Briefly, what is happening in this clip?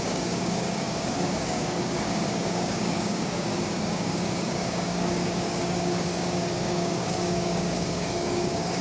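Steady hum of an MTR M-Train standing at an underground platform with its doors open, with several held tones over an even hiss from its auxiliary and air-conditioning equipment.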